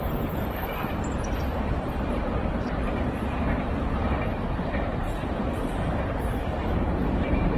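Alstom Citadis 302 tram running: a steady low rumble from its motors and wheels on the rails.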